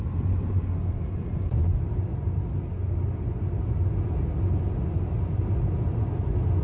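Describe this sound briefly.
Road noise inside a car cruising at highway speed: a steady low rumble of tyres and engine.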